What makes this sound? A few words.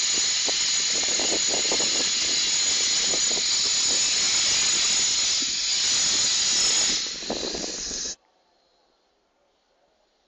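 machine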